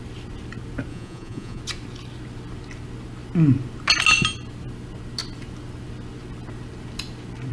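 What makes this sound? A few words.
fork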